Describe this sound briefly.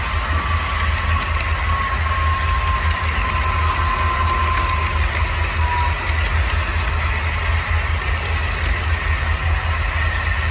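HO scale model trains running on the layout track: a steady low hum and rumble of motors and wheels on rail.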